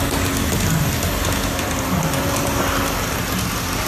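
Kato N-scale model trains running on track: quiet, irregular light clicking of the wheels on the rails, over a faint steady hum.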